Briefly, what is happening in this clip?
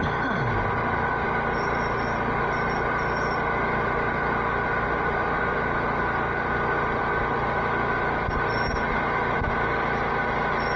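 A garden tractor's engine running steadily.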